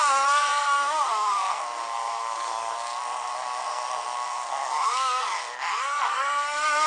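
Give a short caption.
Small multirotor drone's propellers whining while it hovers, the pitch wavering up and down as the motors adjust.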